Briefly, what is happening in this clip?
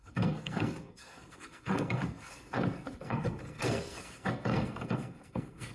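Plastic rear hatch trim piece of a Lexus RX being worked off the hatch by hand: irregular knocks, clunks and rubbing scrapes of plastic against the hatch as it comes free of its clips.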